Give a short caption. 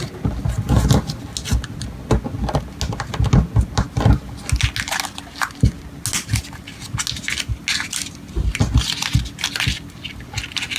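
A small sheet of origami paper being folded and creased by hand on a wooden tabletop: irregular crinkling and rustling of the paper, with scattered light clicks and taps as fingers press the folds flat.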